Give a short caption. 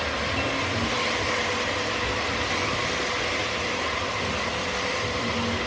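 O scale model diesel locomotive running slowly with a steady hum.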